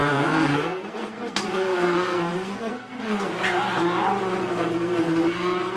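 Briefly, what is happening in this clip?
Comfee masticating juicer's motor running while its auger crushes a large beet.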